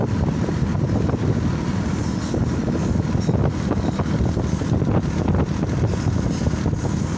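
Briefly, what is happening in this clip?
Hazara Express passenger train: a steady, loud rumble with many small clicks and rattles.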